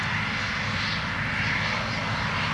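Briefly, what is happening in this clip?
Case IH 8230 combine running steadily while harvesting soybeans.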